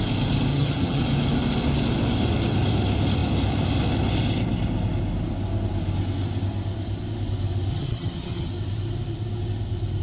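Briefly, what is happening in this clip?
Diesel-electric freight locomotives working at full power, pulling a loaded iron-ore train up a grade, the steady engine drone under a noisier upper layer. The sound swells as they pass.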